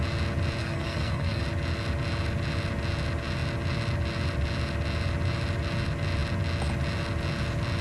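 A steady low mechanical hum and rumble with a faint pulsing about three times a second.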